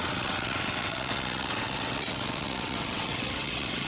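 Steady engine drone with one sharp click about halfway through.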